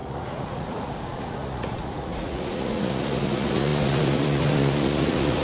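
Refrigeration fans of a walk-in freezer running: a steady rushing noise with a low hum. It grows louder from about halfway through as the freezer door opens onto the cold room.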